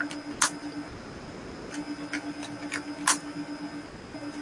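Two sharp clicks at a computer, about half a second and three seconds in, with a few fainter ticks between them, over a faint steady hum.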